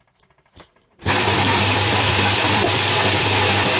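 Siemens EQ.5 coffee machine's vibratory water pump running steadily with a low hum, freshly repaired and pumping water through to the spout. It starts about a second in after a few faint clicks and cuts off suddenly about three seconds later.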